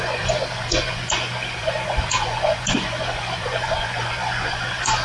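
About half a dozen faint computer mouse clicks, spaced irregularly, over near silence with a faint low hum.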